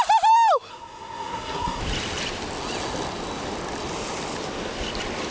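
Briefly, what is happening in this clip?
High-pitched, drawn-out excited yells from an angler who has just hooked a fish.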